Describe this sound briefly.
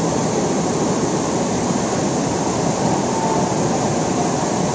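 Muddy flash-flood water rushing past in a torrent, mixed with heavy rain: a steady, unbroken wash of water noise.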